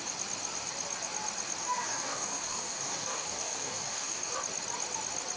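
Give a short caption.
A cricket trilling continuously in a steady, high, rapidly pulsing tone, with faint scattered rustles and handling noises underneath.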